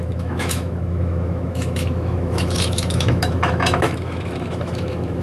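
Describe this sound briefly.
Screwdriver working at a very tight screw in a thin sheet-metal scale load plate: scattered metallic clicks and scrapes as the tip grips and slips, and the screw does not come loose.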